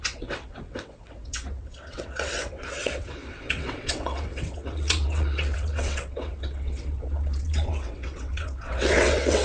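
Close-up eating sounds of a person eating rice with her hand: wet mouth clicks, lip smacks and chewing, with soft sounds of fingers mixing rice on the plate. About nine and a half seconds in comes a louder wet sucking sound as she puts a handful into her mouth.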